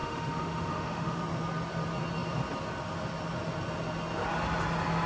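Weiler E110 cycle-controlled lathe running with its spindle and large faceplate chuck turning: a steady mechanical hum, with a higher whine coming in and the sound getting a little louder about four seconds in.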